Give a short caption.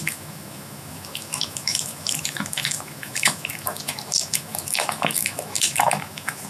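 A white Pomeranian chewing black bean noodles, close-miked.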